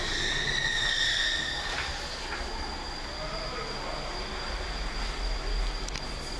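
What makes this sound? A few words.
elevator door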